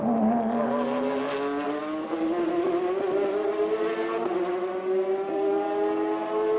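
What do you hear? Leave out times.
Two GT race cars, a Ferrari F430 GT V8 and a Porsche 911 GT3 RSR flat-six, pass close by, their engine note dropping in pitch.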